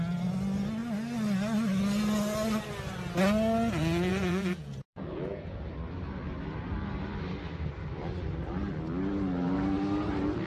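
Motocross dirt bike engines revving: one bike's engine note wavers up and down and climbs sharply about three and a half seconds in, then after an abrupt cut a more distant bike revs up near the end.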